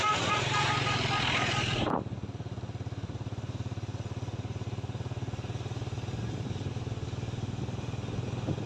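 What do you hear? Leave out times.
Motor vehicle engine sound with a steady low hum.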